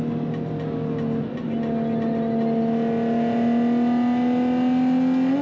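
Nissan 370Z's 3.7-litre V6 through its straight-piped exhaust, pulling hard at steady high revs with its pitch climbing slowly. Near the end the revs flare briefly and then drop sharply to a lower, steady pitch, as at a gear change.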